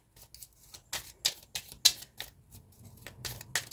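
A tarot deck shuffled by hand: a quick, irregular run of light card snaps and flicks, several a second.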